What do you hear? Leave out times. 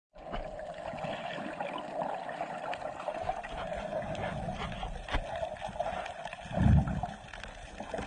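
Underwater sound picked up by a diving camera.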